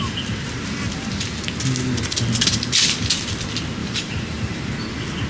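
Outdoor ambience: a low steady background with a run of short crackles and one sharp click a little past the middle.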